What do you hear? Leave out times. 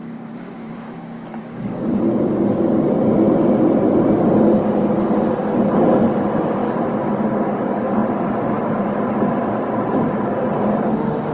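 Car on the move: steady engine and road noise.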